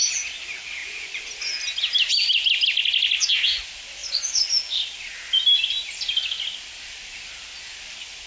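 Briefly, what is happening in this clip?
Garden songbirds singing: a few short, rapid trills with silence between them.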